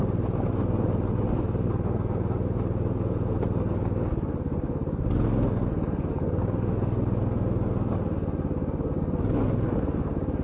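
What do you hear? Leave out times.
Small off-road motorbike engine running as the bike rides over rough dirt, mostly steady.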